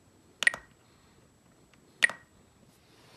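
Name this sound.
radio transmitter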